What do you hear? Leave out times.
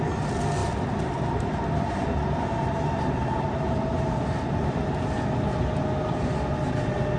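Inside a Kawasaki C151 metro car in motion: steady wheel-and-track rumble under the electric traction motors' whine, which slowly falls in pitch as the train slows.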